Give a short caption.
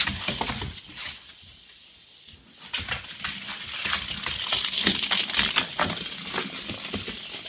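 A Vizsla scrabbling on a hardwood floor as it chases a small plastic HexBug toy: scattered clicks of claws and the toy clattering, with rustling and crinkling.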